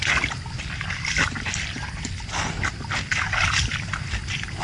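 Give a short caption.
Water buffalo grazing: irregular rips and crunches as grass is torn off and chewed, under a low rumble.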